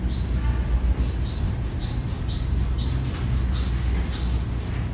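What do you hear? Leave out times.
Eraser rubbing back and forth on paper, wiping out pencil sketch lines.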